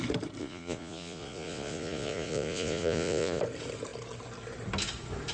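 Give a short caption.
Dishwasher pumping out: water rushing and gurgling down the sink drain through the garbage disposal.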